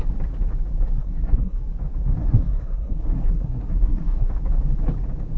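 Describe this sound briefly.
Hyundai Terracan's 3.5 V6 heard from inside the cabin, a low steady drone while the SUV crawls along a snowy track, with the tyres rumbling over snow and scattered knocks and rattles from the uneven ground.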